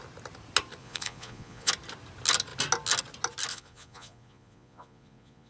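Socket ratchet clicking in quick, irregular runs as a bolt is turned. The clicks thin out to a few light ones near the end.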